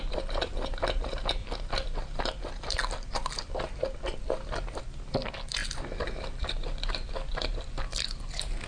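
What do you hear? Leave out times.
Close-miked biting and chewing of crisp pan-fried beef and vegetable patties: repeated crunchy bites and wet chewing clicks in an irregular run.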